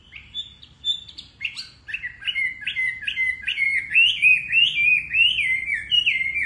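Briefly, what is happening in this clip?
A caged Chinese hwamei (wambi) singing in full voice, in loud bouts of rapid, varied whistled notes.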